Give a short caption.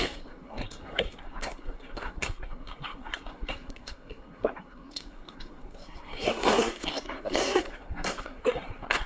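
A person chewing food close to a clip-on microphone.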